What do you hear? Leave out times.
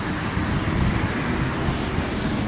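Steady outdoor background noise with a low, uneven rumble and a faint, high, steady whine, opening with a sharp click.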